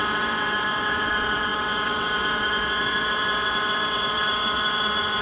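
Stepper motor of a DIY camera slider, driven by a grbl controller, whining at one steady pitch as it moves the camera carriage along the rails at constant speed.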